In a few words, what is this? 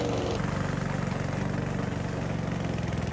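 lawn mower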